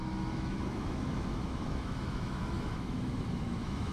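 KTM 890 Duke R's parallel-twin engine running steadily at about 135 to 140 km/h, mixed with heavy wind rush on a helmet-mounted microphone.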